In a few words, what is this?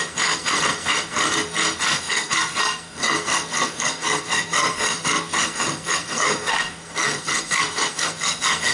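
metal file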